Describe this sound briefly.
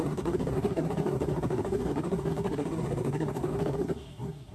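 Turbocharged 383 stroker small-block Ford V8 of a Fox-body Mustang drag car, heard at its dual exhaust tips: it idles fast and steady.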